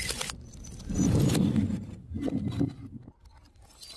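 Flames rushing up from a burning balloon: a sharp crackling burst at the start, then a loud, low whooshing gust and a second, smaller one.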